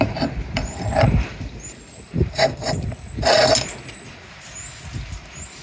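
Metal crank handle clicking and rattling in a clothesline pulley as it is fitted and worked, a series of separate knocks with a louder rattling burst about three and a half seconds in.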